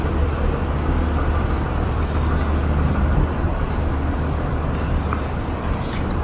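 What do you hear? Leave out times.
Wind buffeting a small handheld camera's microphone.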